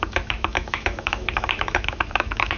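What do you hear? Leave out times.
Fast typing on a Keychron Q3 aluminium-case mechanical keyboard with lubed and filmed Gateron Black Ink V2 linear switches, lubed Durock V2 stabilisers and MA-profile keycaps, the case dampened with tape, switch pads and polyfill.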